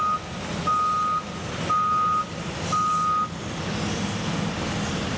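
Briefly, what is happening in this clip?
Caterpillar wheel loaders' diesel engines running with a steady low rumble.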